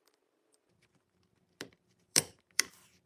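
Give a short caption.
Scattered clicks, taps and light scrapes of small hard plastic and metal toy parts being handled and snapped together by hand.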